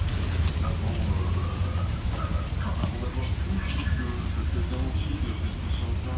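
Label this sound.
dogs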